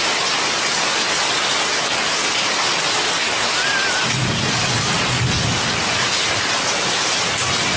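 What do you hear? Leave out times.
Steady downpour of rain falling on a paved street and roofs.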